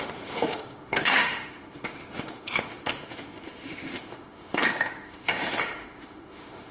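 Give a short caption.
Split firewood logs being picked up and set down on a brick fireplace hearth: a string of separate wooden knocks and clatters.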